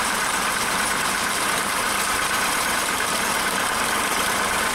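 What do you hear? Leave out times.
Tractor engine running steadily while pulling a working reaper-binder through oats. It is faint and grows slightly louder as it comes closer.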